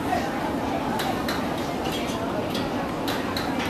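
Close-up eating sounds from a plate of fried stinky tofu: a string of small, irregular clicks, about a dozen, mostly in the second half, over steady background chatter.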